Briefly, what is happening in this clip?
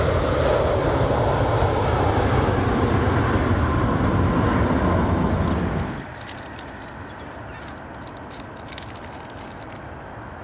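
Airliner engines as the aircraft passes close by.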